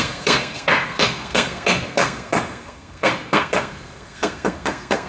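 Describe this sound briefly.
Footsteps on a hard, debris-covered construction-site floor.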